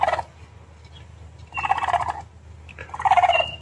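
Baby raccoon crying from inside a hay baler: three short rasping, chittering calls about half a second each, some opening with a thin high squeak.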